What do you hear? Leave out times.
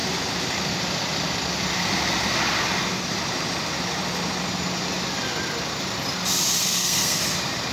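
Mercedes-Benz OC500LE single-deck bus's diesel engine running, broken by a few short bursts of compressed-air hiss.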